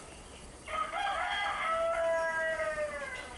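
One long animal call lasting about two and a half seconds, starting rough and then held on a clear, slowly falling note.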